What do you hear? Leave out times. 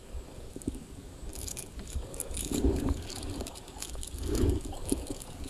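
Close handling noise from hands working fishing line and a crankbait.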